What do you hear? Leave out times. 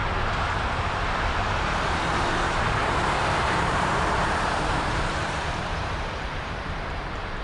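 Boeing 787-9 Dreamliner's twin jet engines at takeoff power during the takeoff roll.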